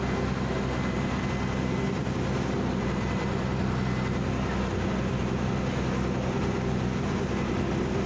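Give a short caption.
Passenger launch's engine running steadily under way, a constant low hum, over the rushing noise of the wake churning behind the boat.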